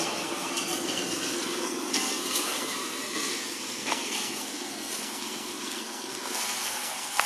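A small engine running steadily, with a few sharp clicks over it.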